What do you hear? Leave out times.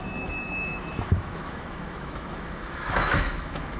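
Camera handling noise: the microphone rubs and bumps against clothing, with a steady low rumble and a few thumps.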